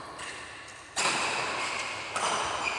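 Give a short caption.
Badminton doubles rally: a series of sharp racket strikes on the shuttlecock, echoing in the hall, growing louder.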